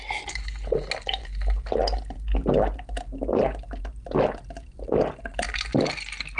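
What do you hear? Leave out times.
Close-miked chewing of sweet-and-spicy sauced Korean fried chicken (yangnyeom chicken), with crunching of the fried coating and wet mouth sounds as many quick small clicks.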